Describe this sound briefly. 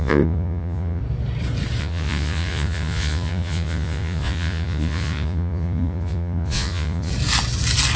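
Artificial flower stems and silk leaves rustling and scraping as a faux pumpkin pick is worked into the arrangement.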